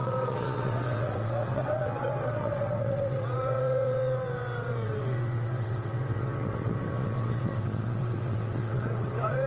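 Boat engine running with a steady low drone as the boat moves through rough water. People aboard let out long, drawn-out shouts over it in the first half and again near the end.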